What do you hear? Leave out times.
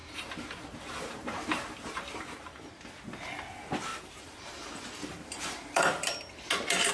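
Scattered metallic clinks and clicks of bolts, nuts and washers being handled and fitted by hand against a steel tractor grill-guard mount.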